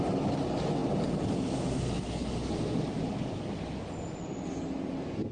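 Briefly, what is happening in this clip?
SL79 articulated tram climbing uphill and passing close by, its wheels rumbling and rolling on the rails.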